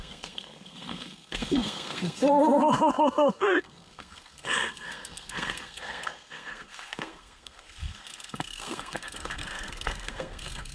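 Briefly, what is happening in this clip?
Mountain bike ridden down a rough, muddy dirt trail: tyres rumbling over roots and mud.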